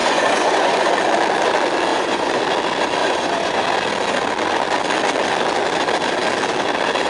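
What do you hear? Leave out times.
Freight cars of a mixed train (gondolas, covered hoppers and tank cars) rolling past at speed: a loud, steady rush of steel wheels on the rails.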